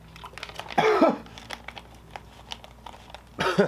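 Crinkling and rustling of a plastic bait package being opened to take out soft-plastic worms. Two short sounds from a man's voice break in, about half a second in and near the end.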